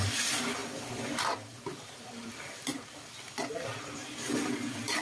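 A ladle stirring a simmering milky stew in a wok, with a wet swishing at first and then four sharp knocks of the ladle against the pan.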